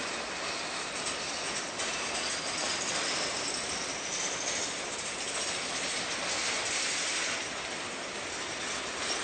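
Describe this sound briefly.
Empty covered hopper grain cars of a freight train rolling past: a steady rumble and clatter of steel wheels over the rail joints.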